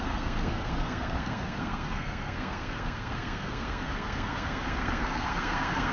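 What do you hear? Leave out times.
Street traffic: cars driving past on a wet road.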